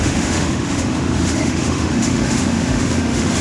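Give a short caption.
MSRTC bus's diesel engine running steadily under way, with road noise and frequent small rattles of the bus body, heard from inside the cabin.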